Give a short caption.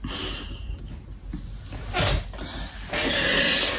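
Breathy exhales and stifled laughter through a hand held over the mouth, in a few short unvoiced puffs.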